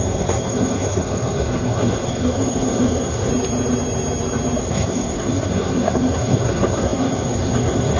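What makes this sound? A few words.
electric motor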